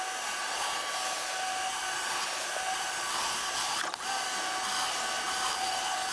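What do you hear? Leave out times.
Pressure washer driving a Ryobi rotary surface cleaner over concrete: a steady rush of spray with a whining motor tone.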